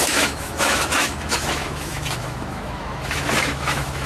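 Tarp cover of a metal-frame canopy shed rustling in short bursts as it is handled and pulled into place on the frame.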